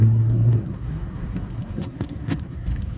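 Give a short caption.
Boat motor running.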